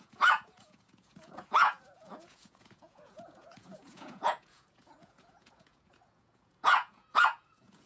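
Chihuahuas barking: about six short, sharp yaps, some in quick pairs half a second apart, with pauses of a second or two between.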